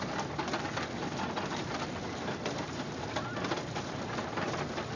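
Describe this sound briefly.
Kiddie tractor carousel ride running: a steady noisy din with many small clicks and rattles throughout.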